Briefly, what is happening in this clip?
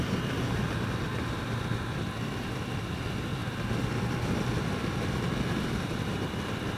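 Sport-touring motorcycle engine running at road speed, its pitch rising and falling again and again with the throttle through the bends, under a steady rush of wind noise.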